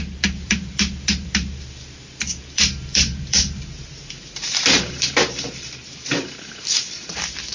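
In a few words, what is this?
metal tools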